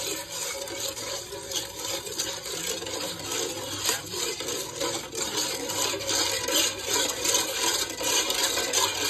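A metal ladle scraping and stirring around a large aluminium pot in quick, repeated strokes, working brown sugar syrup while the sugar melts.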